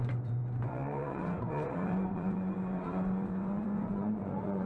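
Rally car engine heard from inside the cabin, loud and under load. Its pitch climbs between about one and two seconds in as the car accelerates, then holds steady and high.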